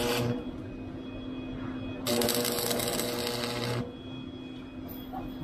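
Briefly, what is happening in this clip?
Stick (arc) welding on a steel pipe post: the electrode arc crackles and hisses in two short runs.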